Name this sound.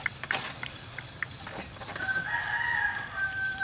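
rooster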